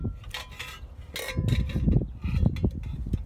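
Stainless steel camping plates clinking and scraping against each other as they are handled and stacked, a string of short metallic clicks, some with a brief ring.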